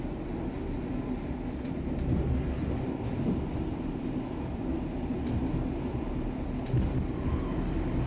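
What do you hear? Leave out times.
Ride noise inside a DB n-Wagen passenger coach running at speed: a steady rumble of wheels on rails with scattered clicks from the track.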